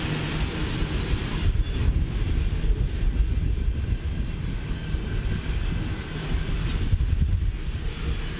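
Freight train of covered hopper cars rolling past close by: a steady rumble of steel wheels on rail, with wind buffeting the microphone.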